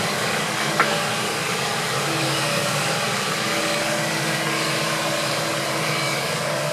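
Hitachi compact excavator's diesel engine running steadily while the boom and bucket are worked, with a single sharp knock about a second in.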